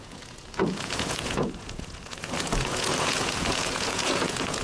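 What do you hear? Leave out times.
Hail just over golf-ball size falling with heavy rain, heard from inside a vehicle: a steady hiss of rain broken by irregular sharp knocks of hailstones striking, several of them loud.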